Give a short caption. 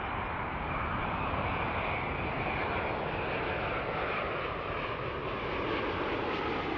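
Widebody jet airliners on final approach passing close by, their engines running with a loud rushing noise and a whine. The first fades with its whine falling in pitch.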